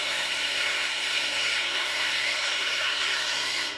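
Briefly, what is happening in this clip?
Mini wood lathe running with a turning tool cutting the spinning wood.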